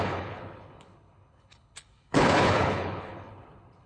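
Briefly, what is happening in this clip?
Semi-automatic pistol fired in an indoor range.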